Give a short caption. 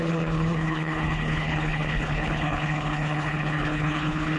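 Honda CBR250RR (MC22) 250 cc inline-four race engine at high revs on track.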